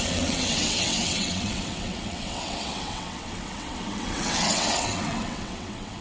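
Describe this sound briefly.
Urban street traffic: vehicles passing.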